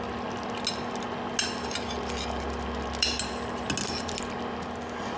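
A few sharp clinks of a metal utensil against a cooking pot, with a quick run of clinks about three and a half seconds in, over a steady low hum.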